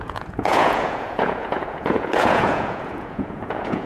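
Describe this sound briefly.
Aerial fireworks going off.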